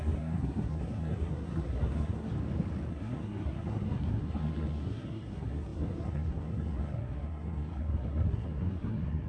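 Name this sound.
freight train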